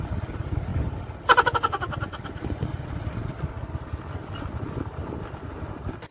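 Motorcycle running while riding along a road, a low, uneven rumble. About a second in, a brief higher buzzing tone pulses for about a second. The sound cuts off suddenly shortly before the end.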